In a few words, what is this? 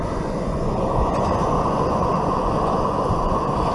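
gas stove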